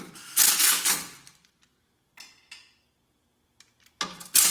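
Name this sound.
power tool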